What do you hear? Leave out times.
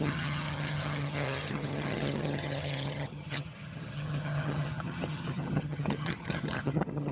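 Quad engines racing on a sand track, their pitch rising and falling with the throttle.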